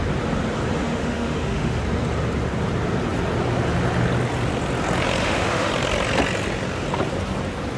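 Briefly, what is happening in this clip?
A car engine runs steadily amid street traffic.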